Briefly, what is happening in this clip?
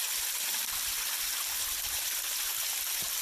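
Small mountain creek tumbling over a rocky cascade into a pool: a steady rush of running, splashing water.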